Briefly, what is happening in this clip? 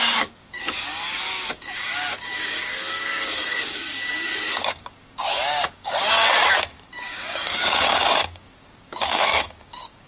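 Small geared 12 V DC motors driving the lead-screw actuators of a 3D-printed RC excavator's boom, arm and bucket, whining in short runs that start and stop, their pitch rising and falling as they speed up and slow down.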